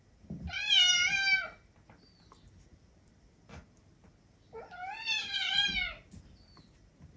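A cat meowing twice: two drawn-out meows with a wavering pitch, each lasting over a second, about four seconds apart.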